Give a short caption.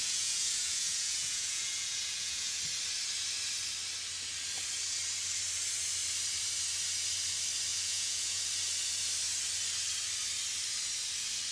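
Pink noise played through a single tweeter on a passive crossover for a real-time-analyser frequency-response test: a steady hiss with no low end.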